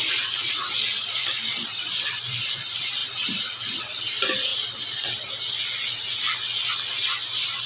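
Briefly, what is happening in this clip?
Thin cashew paste bubbling and sizzling in a nonstick frying pan, a steady hiss with small pops. A wooden spatula stirs and scrapes the pan now and then.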